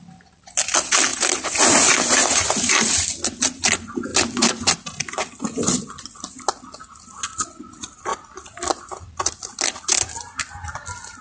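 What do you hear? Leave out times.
Young rabbits eating crumbly moist food from a plate.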